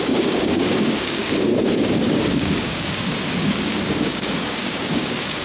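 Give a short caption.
Thunderstorm: a loud roll of thunder.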